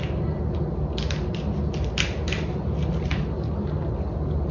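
Package of thin-sliced prosciutto being handled as the slices are peeled apart: scattered soft crinkles and crackles, about a dozen, over a low steady hum.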